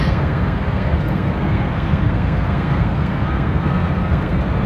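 Steady road and engine noise inside the cabin of a car driving on a highway: a low, even rumble with a hiss above it.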